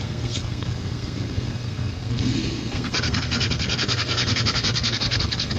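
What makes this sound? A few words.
scratch-off ticket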